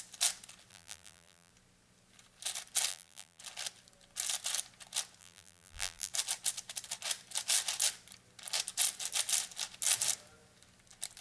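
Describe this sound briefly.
Plastic layers of an 8x8 puzzle cube turned by hand.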